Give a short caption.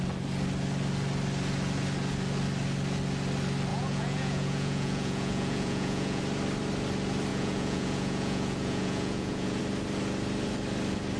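Motorboat engine running steadily under way while towing a wakeboarder, with wind and rushing water over it.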